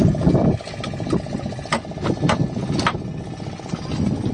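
An engine running steadily, its hum fading out under a second in, with a series of sharp clicks and taps every half second or so.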